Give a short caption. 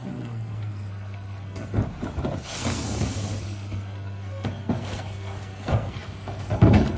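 Mack garbage truck's diesel engine revved up while the McNeilus rear loader's hydraulic packer cycles.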